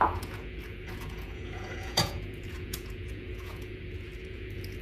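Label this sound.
glass dish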